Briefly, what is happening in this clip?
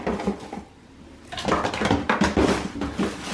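Plastic bottles, spray cleaners and other supplies knocking and clattering as they are lifted out of and set back into an under-sink cabinet.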